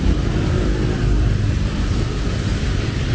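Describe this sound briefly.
Busy city road traffic in the rain: motorcycle and car engines running close by over a steady hiss of rain.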